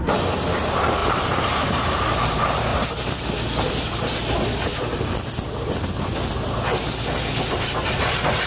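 Compressed-air blow gun built onto a pneumatic cheese slicer, blasting air in a loud steady hiss that starts about half a second in; it is the machine's air cleaner for blowing it clean.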